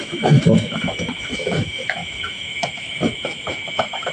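Chicken eggs being placed and shifted by hand in a foam-box incubator, with irregular soft knocks and clicks as the shells touch each other and rub on the plastic water bag. The loudest knock comes near the start.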